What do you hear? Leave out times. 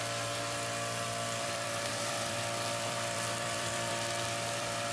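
Petrol string trimmer (brush cutter) running steadily, its nylon line whipping through tall, thick grass. Brief swells of hiss come as the head sweeps into the grass.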